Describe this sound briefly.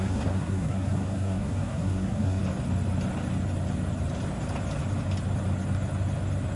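Heavy diesel machinery running steadily while a grapple loader drops scrap metal into an end dump trailer.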